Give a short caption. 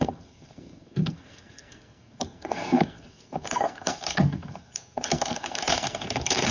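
A cardboard trading-card hanger box being opened by hand.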